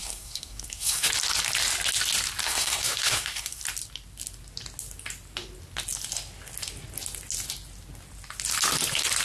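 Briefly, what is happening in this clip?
Crunchy slime full of beads being squeezed and kneaded by hand, crackling and clicking in bursts with quieter pauses between squeezes.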